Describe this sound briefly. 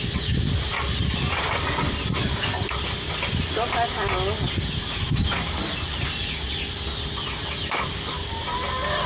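Metal tongs clicking now and then against a wire grill rack as quail and pork skin are turned over charcoal. Chickens cluck at times in the background.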